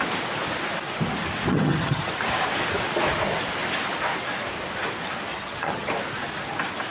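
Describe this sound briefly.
A steady hiss, with a few soft knocks and footfalls as a woven bamboo basket is picked up and slung onto the back.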